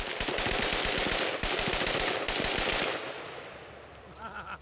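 Romanian AKM-pattern rifle in 7.62×39 fired rapidly in three quick strings of shots over about three seconds, the reports echoing and fading away about a second after the last shot.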